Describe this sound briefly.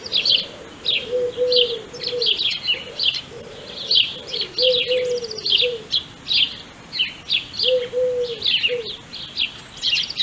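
Many small birds chirping busily and irregularly throughout.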